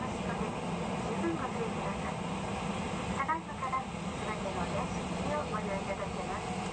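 Steady jet engine and cabin noise inside a Boeing 737 airliner taxiing after landing, with a flight attendant's voice over the cabin PA running on through it.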